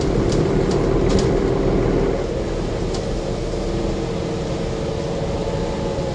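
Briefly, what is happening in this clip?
Mercedes-Benz OM457LA diesel engine of a Conecto G articulated bus pulling hard in a kickdown through its Voith D864.5 four-speed automatic, heard from inside the passenger cabin, the engine note climbing in pitch.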